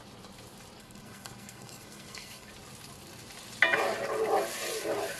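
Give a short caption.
Buffalo sauce of butter and hot sauce sizzling faintly in a stainless-steel wok.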